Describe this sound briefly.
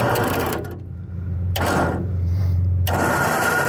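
Electric winch running in stop-start pulls, dragging a log across a wooden trailer deck on its steel cable. The winch is powered through jumper cables from a running truck.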